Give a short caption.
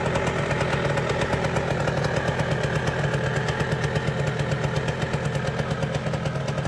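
Aprilia Red Rose Classic 125 motorcycle engine idling steadily, a fast even pulse from its chrome exhaust.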